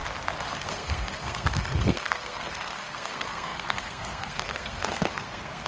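Rain falling in a steady patter of fine drops, with a few soft footfalls on wet pavement.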